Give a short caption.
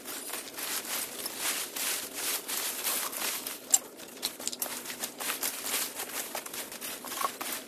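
Dense, irregular rustling and crackling of dry vegetation and debris being worked by hand.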